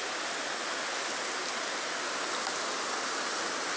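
Steady rush of fast stream water pouring over bedrock ledges and rapids, with a single sharp click about two and a half seconds in.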